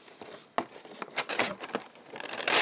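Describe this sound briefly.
Packaging being handled: a clear plastic tray scraping and crinkling as it is slid out of a cardboard box, with scattered clicks and knocks.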